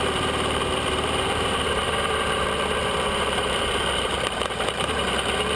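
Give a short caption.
AJS 650 CSR parallel-twin motorcycle engine running at low road speed, its pitch rising and falling gently with the throttle, heard close up from the bike itself.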